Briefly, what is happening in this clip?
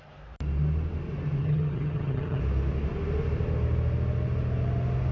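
City bus running, heard from inside the passenger cabin.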